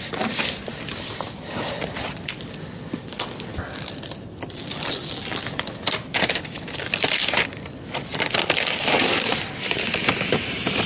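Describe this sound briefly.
Self-adhesive flashing tape being laid down: its paper release backing crackles and tears as it is peeled away, and hands rub the tape down flat, in scattered bursts of crinkling and rubbing.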